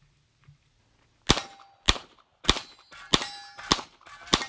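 A pistol fired six times at a steady pace, starting about one and a half seconds in and roughly half a second to two-thirds of a second apart, with steel plate targets ringing after the hits.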